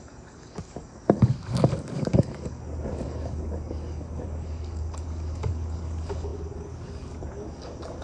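Night insects such as crickets chirping in a steady pulse, with a quick run of several loud knocks or bumps about one and a half seconds in.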